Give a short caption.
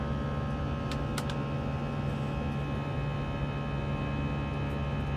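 Steady drone of a jet airliner's engines heard inside the cabin during the climb after takeoff.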